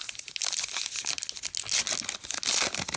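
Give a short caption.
Foil wrapper of a Topps Heritage baseball card pack being torn open and crinkled in the hands.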